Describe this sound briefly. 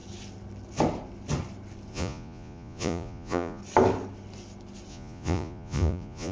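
Chef's knife chopping fresh parsley on a plastic cutting board: sharp, irregular knocks of the blade hitting the board, coming in uneven runs of a few strokes with short pauses between.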